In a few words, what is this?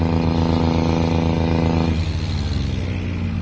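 motor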